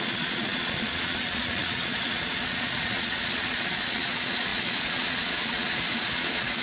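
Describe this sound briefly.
Power drill spinning a 2-inch hole saw through the sheet-metal top of an old refrigerator: a steady, loud whir with the grinding of the saw cutting.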